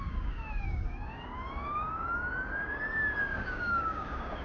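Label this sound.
siren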